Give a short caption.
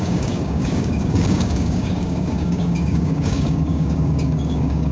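A NABI 45C-LFW city bus under way, heard from inside the cabin: a steady low engine drone with scattered rattles and knocks.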